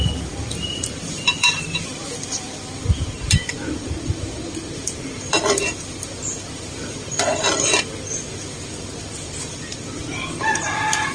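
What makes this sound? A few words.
rooster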